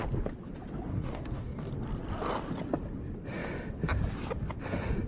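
Wind buffeting the microphone, with sea water slapping against a small boat's hull, heard as a steady rough rumble broken by short knocks and splashes.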